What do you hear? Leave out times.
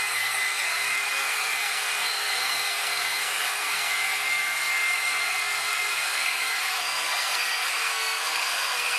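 Corded angle grinder with a sanding disc running at full speed against a wooden axe handle, power sanding the wood.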